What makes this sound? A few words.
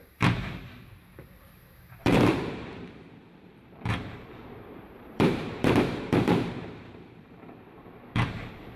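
fireworks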